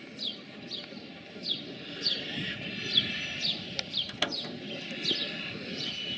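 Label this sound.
bird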